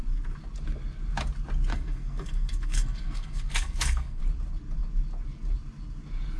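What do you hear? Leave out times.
Small clicks, taps and rattles of cables and a VGA connector being handled and plugged in behind a computer, over a steady low hum.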